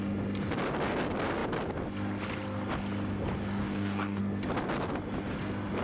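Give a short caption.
Small fishing boat's engine running under way, a steady hum under wind buffeting the microphone and water rushing past the hull.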